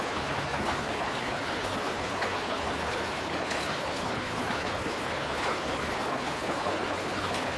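Steady rain falling on foliage, a constant hiss with scattered individual drops, and a faint low hum underneath.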